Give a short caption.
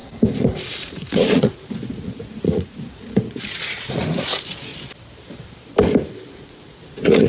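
Close-up food-prep handling sounds: raw peanuts poured from a plastic bag rattle into a plastic storage box, plastic bags crinkle, and produce and lids are set down in plastic containers with sharp knocks. The sounds come in bursts.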